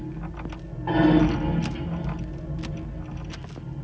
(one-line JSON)
{"title": "waterski machine cable, Vienna", "date": "2011-08-12 12:44:00", "description": "contact mics on the stay cable of the waterski machine", "latitude": "48.21", "longitude": "16.43", "altitude": "158", "timezone": "Europe/Vienna"}